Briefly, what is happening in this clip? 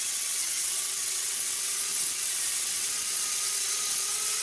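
Angle grinder fitted with a wire wheel, stripping old paint off the metal body of a shaper.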